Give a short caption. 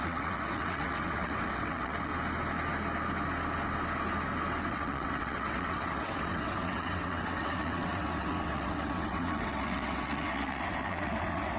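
Deutz D4006 tractor's air-cooled diesel running steadily under load, driving a PTO flail mulcher with paddle flails that chews through brush and undergrowth.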